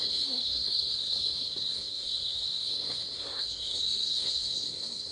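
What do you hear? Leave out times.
A steady, high-pitched chorus of insects, pulsing slightly, with a few faint knocks scattered through.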